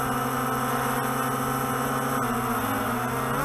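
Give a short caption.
Walkera Tali H500 hexacopter's electric motors and propellers whirring at a steady pitch.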